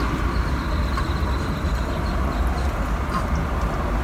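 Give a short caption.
Steady low rumble inside a car.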